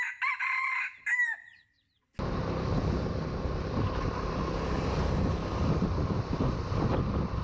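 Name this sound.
rooster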